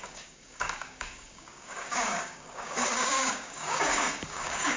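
Plastic toy trucks pushed back and forth over a bed sheet, their wheels and bodies rattling and scraping in a series of uneven bursts.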